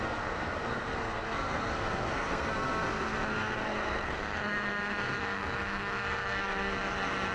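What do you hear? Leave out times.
Wild Hawk RC model airplane in flight, heard from its onboard camera: the motor and propeller drone steadily, their pitch slowly sinking, under heavy wind rush on the microphone.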